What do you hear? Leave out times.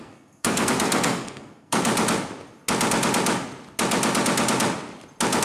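Heavy machine gun firing a string of short bursts, each a rapid run of sharp shots.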